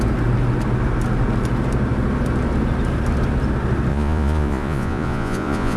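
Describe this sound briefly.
Car engine and tyre noise heard from inside the cabin while driving.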